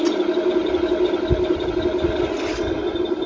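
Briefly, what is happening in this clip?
Henglong King Tiger RC model tank driving on concrete.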